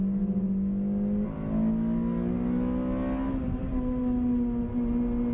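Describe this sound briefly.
Toyota Corolla's 1.8-litre four-cylinder VVTL-i engine (2ZZ-GE), with ported headers and intake, pulling hard, heard from inside the cabin.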